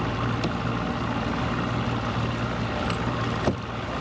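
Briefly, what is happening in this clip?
Boat's outboard motor running steadily on a test run after ignition and fuel-pump repairs, a constant low hum under wind and water noise.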